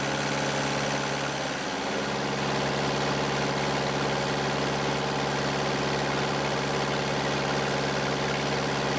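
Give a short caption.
Kubota V2203 four-cylinder diesel engine running steadily at high speed.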